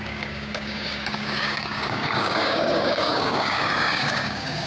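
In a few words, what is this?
skateboard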